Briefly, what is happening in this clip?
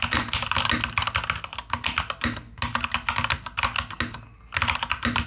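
Fast typing on an E-DRA EK384W v2 mechanical keyboard with Gateron Red linear switches and PBT double-shot keycaps: a quick, steady stream of key clacks broken by a few short pauses. The switches and stabilizers are unlubricated, and the reviewer finds the stabilizers well finished but the spacebar still a little rattly.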